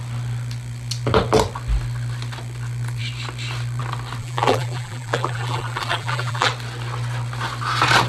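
Cardboard shipping box being cut open with a knife and its flaps worked open by hand: scattered scrapes, rustles and clicks, the sharpest click about six seconds in. A steady low hum runs underneath.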